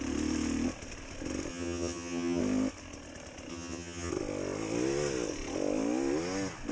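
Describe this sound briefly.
GasGas hard enduro motorcycle engine revving hard and falling back again and again.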